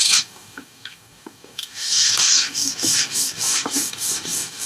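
Whiteboard eraser wiping a dry-erase board in quick back-and-forth strokes, about three a second, starting about two seconds in.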